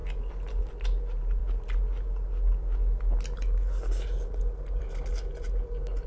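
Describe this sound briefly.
Close-up eating sounds.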